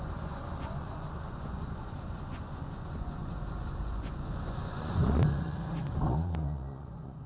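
Honda Civic Si's K20 2.0-litre four-cylinder running at low speed in traffic, breathing through a bored-out J35 throttle body and cold-air intake. About five seconds in it is revved twice in quick succession, each rev rising and falling sharply.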